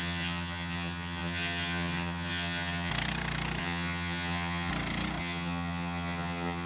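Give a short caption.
Small engine of a mini stand-on tracked skid steer running steadily while the machine is driven and maneuvered, with a few short clatters along the way.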